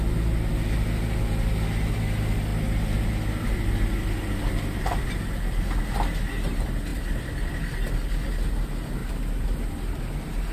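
Car engine running, heard from inside the cabin while driving a muddy lane: a low, steady hum that about three and a half seconds in turns into a rougher, uneven low rumble as the car goes over the rough track.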